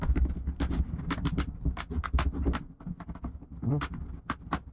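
Plastic back cover of an Asus Transformer T100TA tablet being pressed shut by hand, its clips snapping into place: an irregular run of sharp clicks with soft knocks of handling, pausing briefly near the end.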